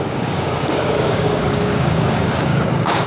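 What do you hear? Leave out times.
A few sharp metal clinks of a hex key against a scooter's cylinder head and retainer-plate bolt.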